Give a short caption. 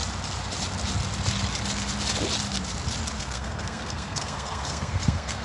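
Dogs' paws stepping over grass and dry fallen leaves, with light rustling and crackling against a steady outdoor background noise.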